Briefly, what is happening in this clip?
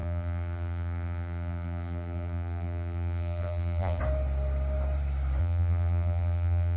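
Long-reach Kobelco SK07 excavator's diesel engine running with a steady low drone that swells and eases as the hydraulics take load while the boom works. A few sharp knocks sound over it.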